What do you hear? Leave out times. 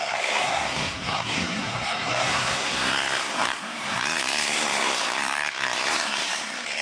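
Motocross dirt bike engines running and revving as the bikes race on the track, with a steady level throughout.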